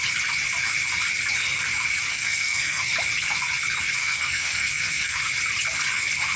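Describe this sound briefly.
Steady night-time chorus of insects: an even high hiss with a constant shrill tone running through it. Faint light rustles of leafy plants being handled sound over it.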